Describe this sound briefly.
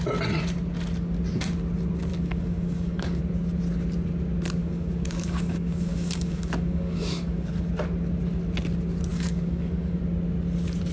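Plastic crinkling and scattered light clicks as gloved hands slip a trading card into a plastic sleeve and a clear hard plastic case.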